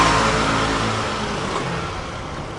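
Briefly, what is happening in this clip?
A motor vehicle drives past close by.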